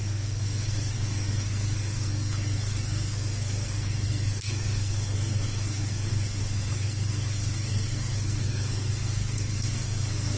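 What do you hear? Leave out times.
Steady low hum from the room, with a few faint sharp clicks of someone eating by hand.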